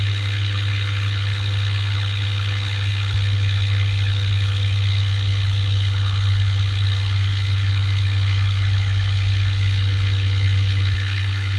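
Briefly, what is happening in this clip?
Homemade transistor pulse motor spinning at about 6,000 rpm. The rotor gives a steady, even whir with a strong low hum.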